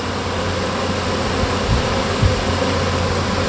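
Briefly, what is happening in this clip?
Honeybee swarm humming steadily as the bees cluster on and move into a nuc box.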